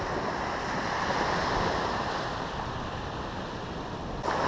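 Small surf washing onto a sandy beach, mixed with wind buffeting the microphone. About four seconds in, the sound turns abruptly louder and brighter.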